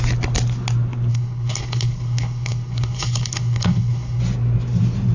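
Trading cards being handled and set down on a desk: scattered light clicks and taps, the sharpest about four seconds in, over a steady low hum.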